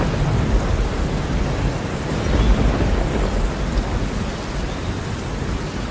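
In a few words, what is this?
thunderstorm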